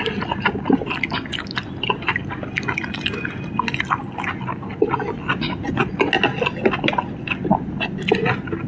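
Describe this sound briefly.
Close-up chewing and crunching of crispy fried food.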